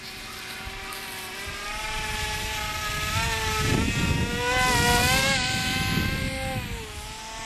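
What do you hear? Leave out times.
Electric motor and propeller of a HobbyKing AXN Floater-Jet RC plane whining in flight.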